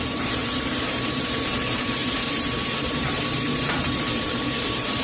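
Vegetables sautéing in a skillet, a steady soft sizzle, with a few light taps of a spatula stirring them.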